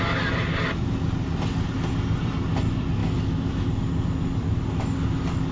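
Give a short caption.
Diesel locomotive running under way, a steady low engine drone and rumble, with a few faint clicks of wheels over rail joints.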